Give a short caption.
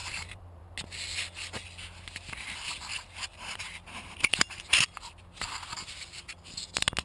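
Handling noise on the camera.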